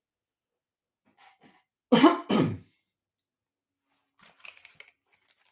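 A man coughs loudly twice in quick succession about one and a half seconds in. Faint rustling and handling noise follows near the end as over-ear headphones are put on.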